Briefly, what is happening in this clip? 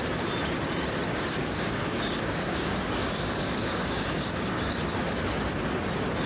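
Steady outdoor background noise with birds chirping over it again and again in quick, high trills.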